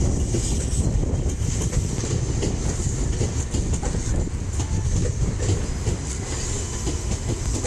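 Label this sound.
train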